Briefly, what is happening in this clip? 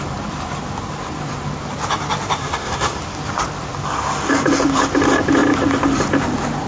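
Broad (B) nib of a Kaweco Sport fountain pen faintly scratching on Fabriano Ecoqua paper, in several short spells of writing with pauses between them.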